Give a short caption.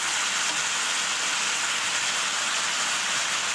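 Beef and vegetable stir-fry in black bean sauce sizzling on a preheated cast-iron sizzling platter: a loud, steady hiss.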